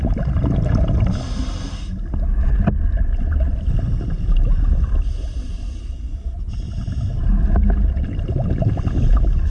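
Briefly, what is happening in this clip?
Underwater sound picked up by a submerged camera: a steady muffled rumble of water and movement.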